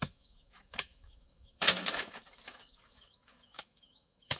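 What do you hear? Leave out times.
Irregular sharp knocks and taps of bamboo being worked by hand, with a few louder, ringing strikes among them, over a steady high-pitched insect drone.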